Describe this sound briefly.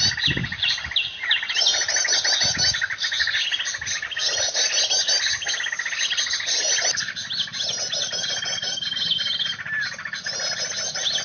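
Sunbird calling.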